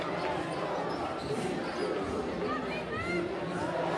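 Gym crowd chatter, with a basketball bouncing on a hardwood court and a few short squeaks near the end.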